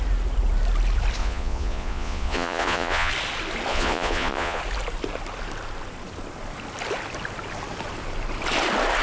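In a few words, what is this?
sea waves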